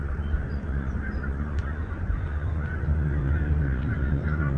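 Twin-engine jet airliner passing overhead: a steady low rumble with a wavering engine whine above it.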